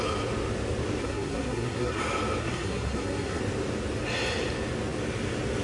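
A man's hard exhales under effort during single-arm kettlebell military presses, one short puff about every two seconds, in time with the press reps.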